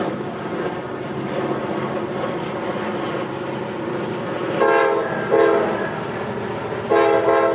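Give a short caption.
CSX freight train led by GE AC6000CW diesel locomotives approaching and passing.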